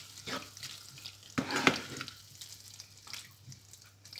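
Tomato and spice masala sizzling in a nonstick pan on high heat while a black plastic spatula stirs it, scraping through the thick paste in several short strokes, the loudest a little under two seconds in.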